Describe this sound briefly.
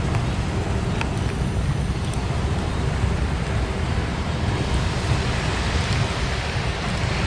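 Locomotive-hauled track-laying work train rumbling steadily along the rails.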